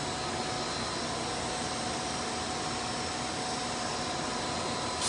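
Industrial plant machinery running: a loud, steady mechanical din with several high steady whining tones. A louder rushing hiss joins near the end.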